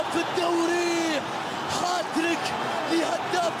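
Voices singing a repeating chant: short notes and then one held note about a second long. Drum-like beats and a steady wash of crowd noise run underneath.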